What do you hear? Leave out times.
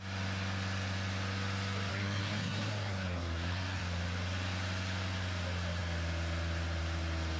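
Off-road vehicle engines.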